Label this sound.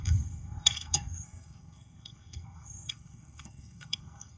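rooster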